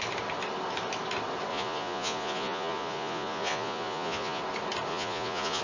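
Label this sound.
computer keyboard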